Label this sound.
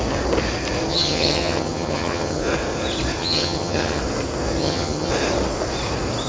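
outdoor ambience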